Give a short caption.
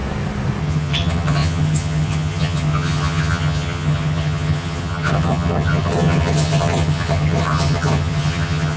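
Water running into a pot to cook quinoa, filling it.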